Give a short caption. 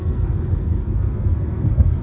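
Road and traffic noise from a moving car.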